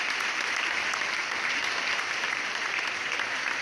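Crowd applauding, many hands clapping irregularly, slowly fading.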